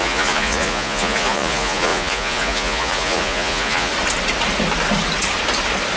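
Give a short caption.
Steady rain falling on broad plant leaves: a constant hiss scattered with many sharp drop taps.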